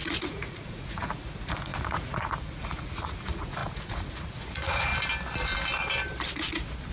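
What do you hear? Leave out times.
Small cubes of solid soap clicking and rattling faintly as they are scooped from a bowl and dropped into a soap mould, in three short spells of light clatter, each with one sharper click.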